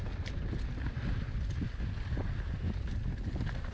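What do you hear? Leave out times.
Wind rushing over an action camera's microphone while riding a mountain bike on a dirt trail, with tyres rolling over dirt and rocks and frequent small clicks and rattles from the bike.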